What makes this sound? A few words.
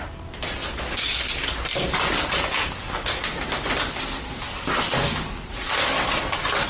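plastic bag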